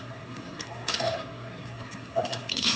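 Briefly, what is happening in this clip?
Close-up crunching and chewing of a crisp fried roll.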